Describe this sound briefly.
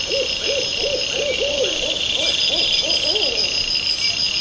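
Night insects, crickets or bush-crickets, chirping steadily in high pulsed trills.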